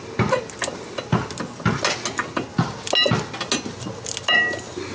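Rear brake pads and their metal clips on a 2017 Mitsubishi RVR clicking and clinking as they are fitted by hand into the caliper bracket. The light knocks are irregular, with two ringing metallic clinks, one about halfway through and one about four and a half seconds in.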